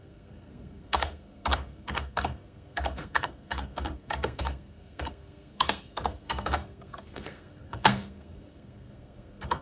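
Slow, irregular typing on a computer keyboard: single key presses and short runs of keystrokes separated by pauses, with one louder key press about three-quarters of the way through.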